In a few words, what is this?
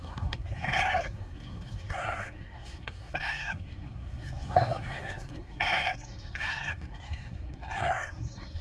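chicken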